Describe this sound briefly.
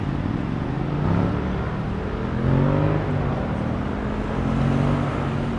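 A road vehicle's engine accelerating.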